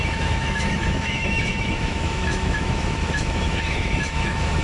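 Boat engine running steadily, a continuous low mechanical drone with a thin steady whine above it.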